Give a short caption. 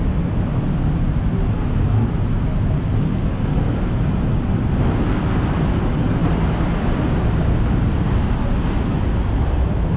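Busy city road traffic heard from a walkway above the street: a steady low rumble of cars and motorbikes, with indistinct voices of passers-by.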